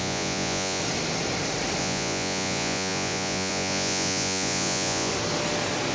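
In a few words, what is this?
ambient noise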